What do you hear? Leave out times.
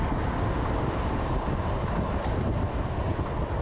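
Steady wind and road noise on a handlebar-mounted camera during a road-bike ride in traffic.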